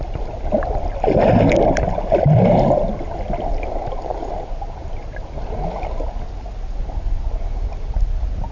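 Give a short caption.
Muffled underwater water sound, heard through a submerged camera.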